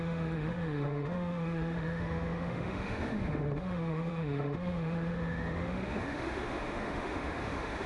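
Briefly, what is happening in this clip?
Onboard sound of a Kyosho Inferno MP5 radio-controlled buggy driving on grass and dirt. Its drivetrain holds a steady low tone when it is slow and gives a rising whine as it accelerates, several times over, above a constant rough rumble from the ground.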